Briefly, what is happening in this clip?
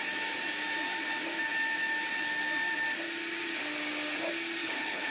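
CNC wood router carving: a steady high hiss of the spindle cutting wood.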